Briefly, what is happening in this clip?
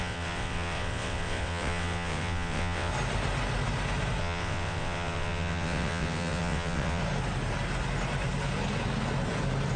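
Semi truck's diesel engine running steadily under load, heard from inside the cab, with road and wind noise over it. The engine note shifts up and down a few times as the truck drives on.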